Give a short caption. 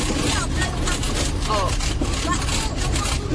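Car driving on an unpaved dirt road, heard from inside the cabin: a steady low rumble of engine and tyres on the rough surface.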